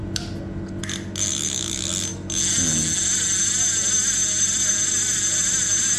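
Okuma Tesoro 10S conventional reel being cranked by hand: a click, then a steady high whirring of the reel's gears with a thin whine, which breaks off briefly near the start and then runs on evenly.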